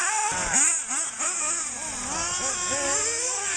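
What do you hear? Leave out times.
Small 3.5cc nitro engines of 1/8-scale RC buggies revving up and down as they race, the pitch rising and falling constantly, with more than one engine heard at once.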